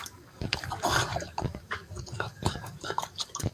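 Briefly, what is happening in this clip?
A puli dog eating from a metal bowl, chewing and biting in a quick run of short clicks.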